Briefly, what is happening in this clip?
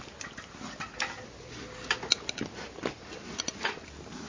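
Raw meatballs being dropped one at a time into a pot of water and chickpeas, with irregular light clinks of a spoon against the plate and the aluminium pot.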